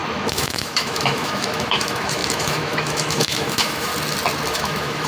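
Raw potato chunks dropped into hot cooking oil in a stainless steel pan: the oil starts sizzling under half a second in, with scattered sharp pops and clicks as the pieces land and spit.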